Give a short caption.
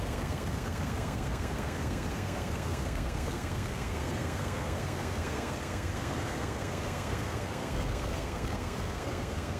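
Massed automatic gunfire from many machine guns firing at once along a firing line, a continuous dense rattle with no pauses.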